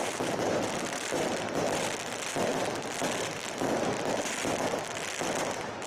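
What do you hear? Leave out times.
Aerial fireworks display.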